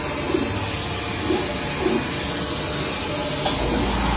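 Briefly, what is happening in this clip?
Steady machine noise from a CO2 laser cutter's support equipment as a job starts: an air compressor and an exhaust fan running, with faint regular blips.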